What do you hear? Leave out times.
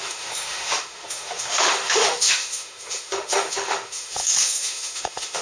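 Cardboard box rustling and knocking as a plastic dog puzzle board is pulled out and set down on a tile floor.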